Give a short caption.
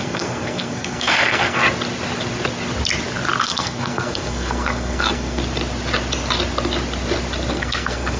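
Close-miked chewing and biting of crispy fried chicken: the coated crust crunching and crackling in many short, irregular bites, with wet mouth sounds between them.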